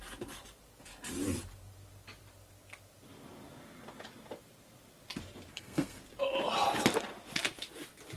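A cardboard shipping case being gripped and lifted off a table: cardboard rubbing and scraping with soft knocks, in a burst near the start and a longer one about six and a half seconds in.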